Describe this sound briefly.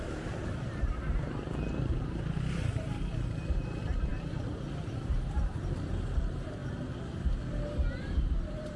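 Roadside traffic ambience.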